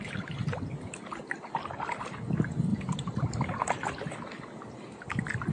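Kayak paddling: the paddle blades dip into calm water, which splashes and drips in irregular small clicks and trickles.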